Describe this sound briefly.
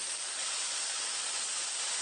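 Fried rice sizzling in a hot wok over a gas burner.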